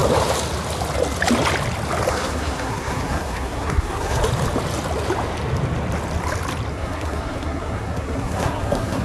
monheim, rhein bei hochwasser
frühjahr 07 nachmittags - rheinhochwasser ruhig und langsam ziehend, gluckern bei umspültem anlegestand - monoaufnahme direkt mikrophonie
soundmap nrw - sound in public spaces - in & outdoor nearfield recordings